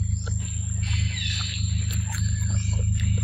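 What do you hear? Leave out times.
Macaques biting and chewing ripe mangoes: irregular soft clicks and smacks of eating, over a steady low hum and a thin, steady high tone.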